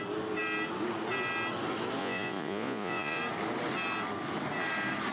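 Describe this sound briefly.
Sidecar motocross outfits' engines revving, pitch rising and falling as they race past.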